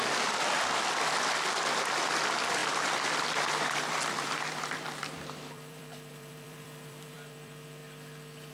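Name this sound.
applause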